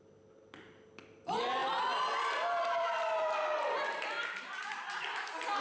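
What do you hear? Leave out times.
A few faint clicks of balls on the play mat.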